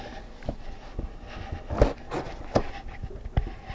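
Cardboard shipping box being worked open by hand: irregular scrapes, creaks and knocks of cardboard as its taped, well-secured top edge is pulled at.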